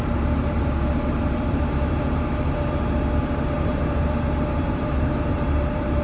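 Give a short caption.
MAN NL202 city bus's diesel engine running at a steady speed, a deep rumble with a steady drone over it, heard from inside the passenger cabin.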